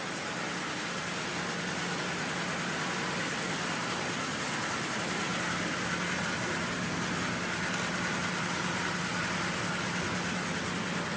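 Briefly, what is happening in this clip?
Peanut chopping machine and its vibrating screen running: a steady machine hum under a constant rushing rattle of chopped peanuts shaking across the screen.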